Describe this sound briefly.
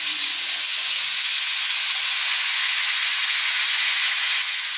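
Salmon fillets sizzling steadily as they fry in butter in a hot frying pan.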